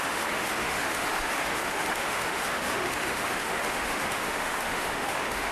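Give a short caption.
Large audience in an arena applauding.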